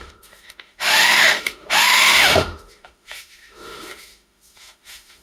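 Draper Storm Force 3.6V cordless screwdriver running unloaded in two short bursts, each under a second, its small motor whining, followed by faint handling sounds.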